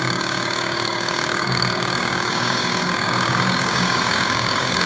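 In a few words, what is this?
mini bike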